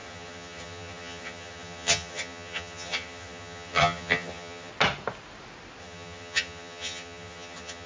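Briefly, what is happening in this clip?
A few sharp snips of scissors cutting open the tip of a plastic piping bag.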